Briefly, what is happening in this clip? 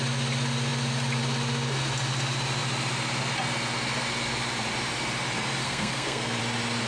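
Creality Ender 3 3D printer running a print after an SKR Mini E3 v1.2 mainboard swap: a quiet, steady low hum from its stepper motors, over the whir of its cooling fans.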